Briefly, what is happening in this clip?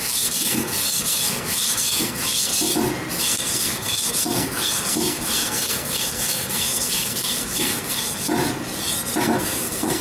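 A carbon-steel Japanese gyuto blade is being sharpened on a wet Okudo suita natural whetstone, scraping in quick, even back-and-forth strokes.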